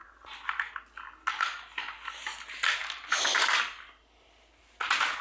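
Plastic toy truck rattling and clattering as it is handled, in irregular bursts with a few sharp clicks.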